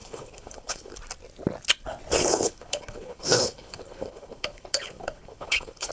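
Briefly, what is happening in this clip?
Close-up eating sounds.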